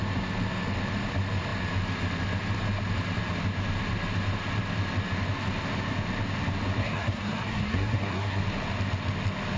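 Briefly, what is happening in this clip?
High-performance powerboat engines running steadily at speed, a constant low drone with the rush of wind and water over it.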